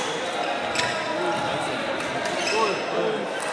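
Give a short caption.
Badminton rally in a large indoor hall.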